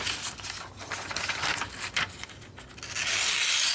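Phone-book paper rustling as it is handled, then a fixed-blade neck knife slicing quickly through the sheet near the end: a rising paper hiss, the loudest sound, that stops abruptly as the cut finishes.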